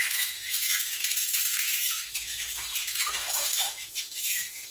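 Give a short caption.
Kitchen tap running onto hands and utensils in a stainless steel sink: steady splashing water with frequent clinks and knocks of steel vessels and glass tumblers being handled and rinsed.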